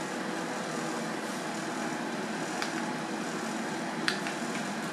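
Grow-tent fans running: a steady airy whoosh with a faint hum. A single sharp click comes about four seconds in.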